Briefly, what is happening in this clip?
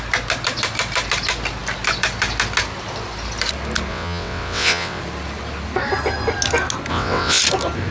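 Scallop shells clicking and clattering as they are handled and pried open by hand.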